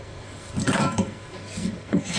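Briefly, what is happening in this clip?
Knife chopping on a cutting board: a few light taps.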